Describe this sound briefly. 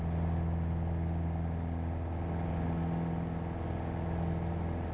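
Piper Warrior's four-cylinder Lycoming engine and propeller at full takeoff power during the takeoff roll, running steadily as heard from inside the cockpit.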